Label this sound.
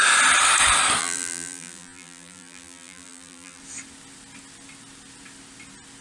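breathing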